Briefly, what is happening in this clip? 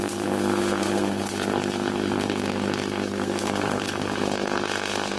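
High-voltage arc from a microwave oven transformer buzzing loudly as it burns into an LCD TV panel.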